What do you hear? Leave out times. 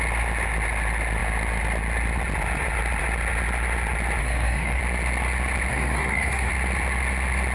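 Go-kart engine running steadily at racing speed, heard from a camera mounted on the kart.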